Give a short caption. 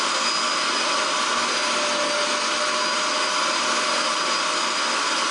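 Portable upholstery spot-cleaning extractor (Bissell Spot Clean) running steadily. Its suction motor gives a constant whir with a thin high whine as it draws diluted cleaner back out of a cloth car seat.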